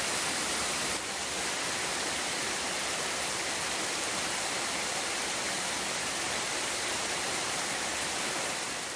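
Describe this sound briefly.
Mountain stream rushing over mossy boulders in small cascades, a steady full rush of water.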